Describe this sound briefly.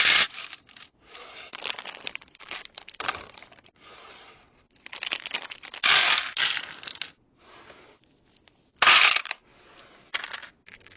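Plastic candy bags and packets crinkling and tearing open.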